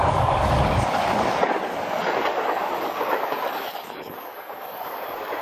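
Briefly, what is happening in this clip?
A 1400 hp diesel electric multiple unit (DEMU) train passing close at speed.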